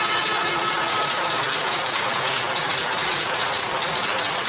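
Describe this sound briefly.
Motor-driven roller sugarcane crushing machine running steadily, its electric motor and geared rollers turning.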